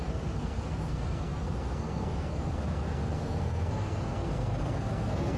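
Detroit Diesel Series 50 inline-four diesel and Allison transmission of a 2004 NABI 40LFW transit bus running under way, heard from inside the passenger cabin as a steady low rumble with road noise. It grows somewhat louder about three and a half seconds in.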